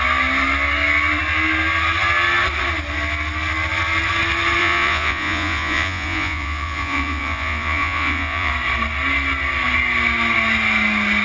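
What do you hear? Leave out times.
Motorcycle engine ridden hard, its note rising and falling over and over with a few sudden drops, under heavy wind rumble on the tank-mounted camera's microphone.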